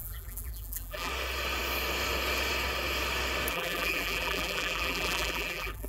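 A long breath blown through a metal fire-blowing pipe into a small wood-burning grill stove to liven the fire: a steady airy hiss lasting about five seconds, starting about a second in after a pause for breath and stopping near the end.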